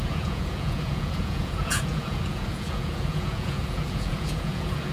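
Steady low rumble inside the cabin of an Airbus A320 rolling out on the runway after landing: the wheels run on the pavement under the engines' noise. A single sharp click sounds about two seconds in.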